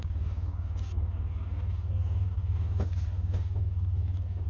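Vehicle engine running steadily with a low, pulsing rumble, then stopping abruptly near the end.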